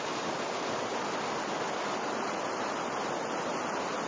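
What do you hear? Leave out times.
Steady rushing of a creek's flowing water, an even hiss with no breaks.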